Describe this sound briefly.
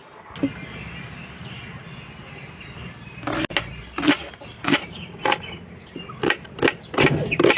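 A kitchen knife chopping a red onion on a wooden cutting board: a run of sharp, uneven knocks of the blade striking the board.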